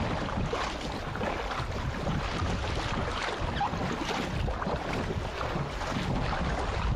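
Double-bladed paddle strokes splashing in choppy sea water as a sit-on-top kayak is paddled along, with water washing past the hull. Wind buffets the microphone with a low rumble.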